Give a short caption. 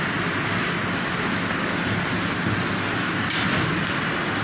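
Chalkboard being wiped clean with a board eraser (duster): a run of quick back-and-forth rubbing strokes.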